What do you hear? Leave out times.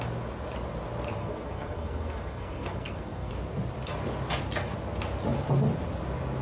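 Chopsticks clicking lightly against a rice bowl while eating: faint scattered ticks.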